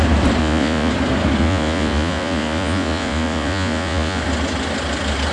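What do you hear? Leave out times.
Steady low rumble of a bicycle rolling over pavement, picked up by a camera mounted on the bike.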